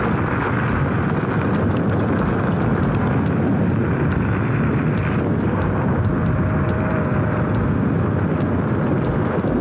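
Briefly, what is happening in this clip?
Steady, loud rush of wind over the microphone with tyre noise from a Kaabo Wolf Warrior X electric scooter being ridden along a gravel and dirt track, with scattered small ticks.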